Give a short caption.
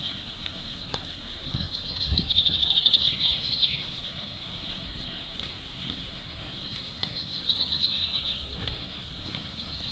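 Riverside ambience: small birds singing in the bank-side trees.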